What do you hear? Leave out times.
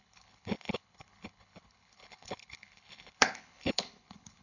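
Pink putty being stretched and squished by hand, with faint sticky crackles and small clicks.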